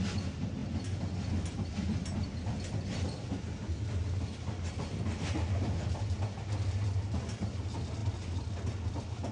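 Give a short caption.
A moving passenger train heard from inside the coach: the steady rumble of the wheels on the rails, with a clickety-clack of rail joints.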